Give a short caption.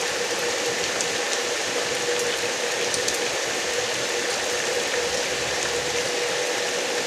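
Steady rain falling on a yard, hitting a plastic water tank and the wet ground.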